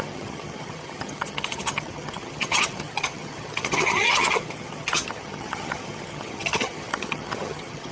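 A cat meowing: several short meows, the longest about four seconds in.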